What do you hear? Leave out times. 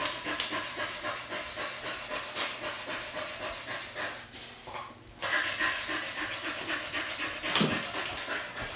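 Dog panting quickly in a steady rhythm.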